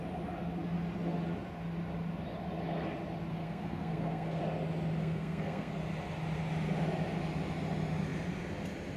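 Distant Boeing 737-800's twin CFM56 turbofan engines at high thrust during the takeoff roll: a steady rumble with a low droning tone.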